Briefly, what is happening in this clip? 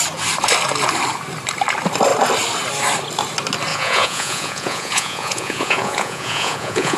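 Water splashing and sloshing as a fish is netted in a landing net and lifted out of the water, with scattered sharp splashes and clicks. Faint voices are heard in the background.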